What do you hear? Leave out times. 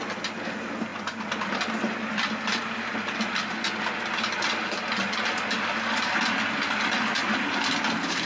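OO gauge model train, a Hornby Q6 steam locomotive hauling four-wheel Pilchard wagons, running along the track with the wheels clicking over the rail joints.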